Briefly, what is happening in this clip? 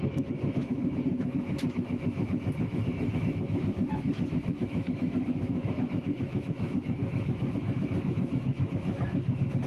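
Local passenger train running between stations, heard from inside the coach: a loud, steady rumble of the train under way.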